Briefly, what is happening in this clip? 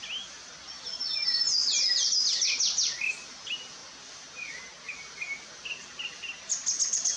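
Pale-breasted thrush singing.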